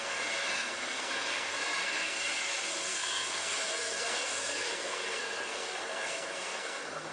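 Five-axis CNC router's spindle milling a foam boat hull mould: a steady hiss of the cutter through the foam over a constant machine whine, easing slightly near the end.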